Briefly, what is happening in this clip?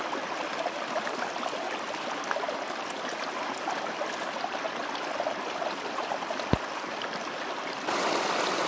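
A small hillside stream running and babbling over rocks.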